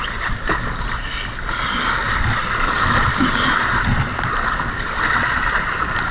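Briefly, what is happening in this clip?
Double-bladed kayak paddle strokes dipping and splashing in the river, with water sloshing around an inflatable kayak's hull, in uneven repeated pulses.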